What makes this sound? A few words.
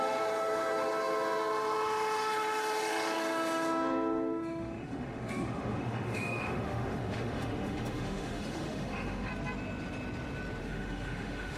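train horn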